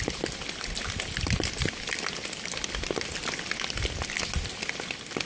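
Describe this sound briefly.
Rain falling: a steady hiss with many separate drops striking a surface.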